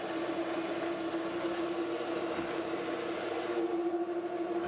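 WEN 4214 drill press running with a steady motor hum while its variable-speed handle is turned, slowing the spindle from about 2050 to about 1400 rpm. The higher hiss eases off about four seconds in.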